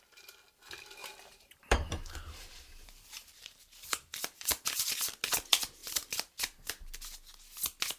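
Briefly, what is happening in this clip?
A deck of tarot or oracle cards being shuffled by hand: a long run of rapid crisp clicks and slaps.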